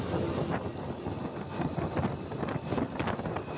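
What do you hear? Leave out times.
Wind rushing over the microphone on a moving Suzuki motorcycle, with the bike's engine running steadily underneath and the sound of surrounding road traffic.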